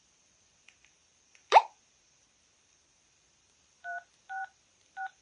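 A sharp click a little under two seconds in, then keypad tones from the JiSED A1 fidget spinner phone: three short beeps about half a second apart near the end, each two tones sounding together, the dialing tones of its number keys being pressed.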